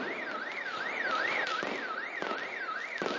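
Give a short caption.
Fireworks popping and crackling overhead in a steady stream.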